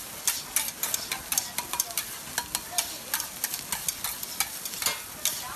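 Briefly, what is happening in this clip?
Egg fried rice being stirred on a flat round griddle.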